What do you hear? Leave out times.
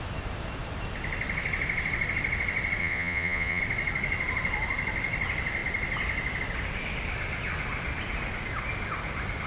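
Dawn bird chorus.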